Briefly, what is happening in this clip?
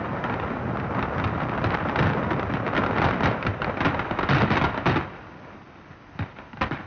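Massive underwater rock-demolition explosion, some 1,375 tons of explosive lifting the channel's rock and water skyward.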